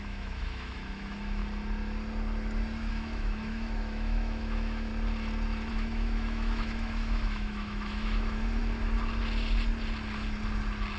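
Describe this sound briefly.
ATV engine running while riding, heard from on board.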